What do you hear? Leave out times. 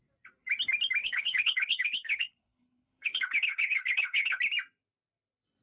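Yellow-vented bulbuls (trucuk) calling in fast, loud runs of short chattering notes, in several bursts with short pauses, as in a fighting exchange between birds.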